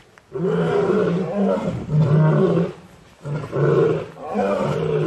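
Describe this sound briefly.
Lion roaring in a long bout of repeated deep calls, the later ones shorter and more clipped.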